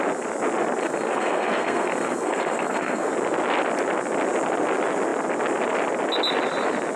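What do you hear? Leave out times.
Wind buffeting the camera microphone: a loud, steady, rough rushing noise.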